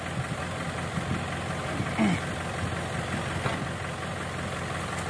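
Light truck's engine idling steadily.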